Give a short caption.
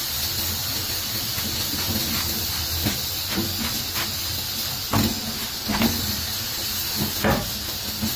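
Roti cooking on a tawa over a gas burner: a steady hiss, with soft taps and rubbing as a cloth presses the bread down.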